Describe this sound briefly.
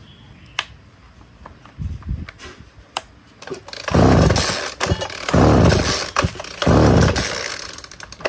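Two-stroke chainsaw primed with petrol and pull-started: several short pulls on the cord.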